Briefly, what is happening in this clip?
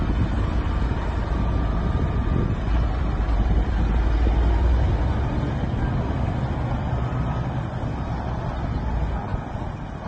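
Caterpillar 14H motor grader's diesel engine running under load as the blade pushes gravel, a steady low rumble.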